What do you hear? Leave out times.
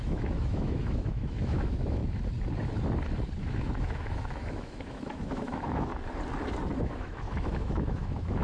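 Wind buffeting a bike-mounted or helmet camera's microphone as a mountain bike rolls down a rough dirt trail. The tyres crunch and the bike rattles steadily.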